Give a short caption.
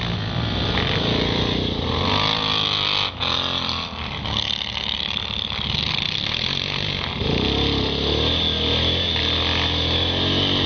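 ATV engine running under throttle while riding across snow.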